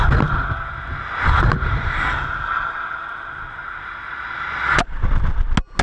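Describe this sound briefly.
Traffic rushing past a GoPro Hero 3 Black lying on asphalt.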